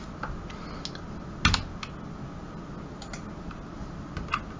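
A few sparse clicks of a computer keyboard and mouse over faint room tone, the loudest about one and a half seconds in.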